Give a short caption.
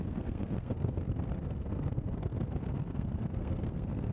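Wind rushing over the microphone of a camera on a Chevrolet Corvette C7 Z06 driven at speed, with its supercharged V8 rising and falling underneath.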